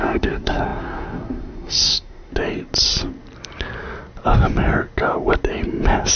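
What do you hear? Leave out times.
A man whispering close to the microphone, with the scratching and small taps of a pen writing on paper.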